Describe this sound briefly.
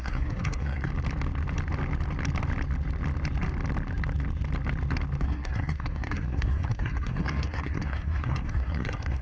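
Vehicle driving on a dirt and gravel road, heard from a front-bumper-mounted camera: a loud, steady low rumble of tyre and road noise with wind on the microphone, dotted with many small ticks.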